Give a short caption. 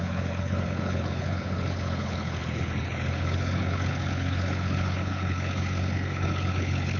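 Farmtrac 6042 tractor's diesel engine running at a steady, unchanging pace while it drives a rotary tiller through wet paddy mud.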